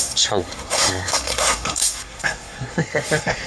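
Someone clambering out through a window frame: two sharp knocks and some scraping against the frame and brickwork, with short bursts of a man's voice in between.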